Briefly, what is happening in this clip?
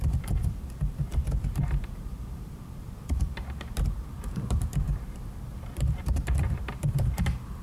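Typing on a computer keyboard in three quick bursts of key strikes.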